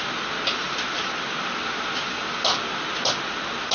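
Pen tapping and clicking on the glass screen of an interactive display during writing: one faint tap about half a second in, then three sharp taps in the last second and a half. A faint steady hum runs underneath.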